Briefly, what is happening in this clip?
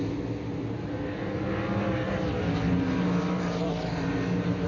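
A field of winged sprint cars racing on a dirt oval, their V8 engines running hard with the pitch rising and falling through the corners.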